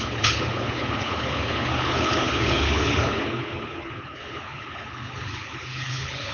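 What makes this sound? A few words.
rumble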